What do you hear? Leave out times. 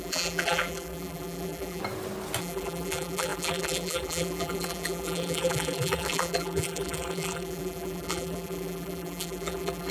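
Metal wire whisk stirring batter in a glass bowl, its wires clicking and tapping against the glass in a quick irregular run.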